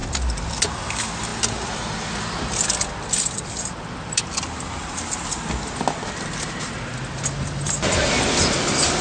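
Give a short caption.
A bunch of car keys jangling as they are handled and pulled from the ignition of a parked convertible, with several sharp clicks and small metallic ticks.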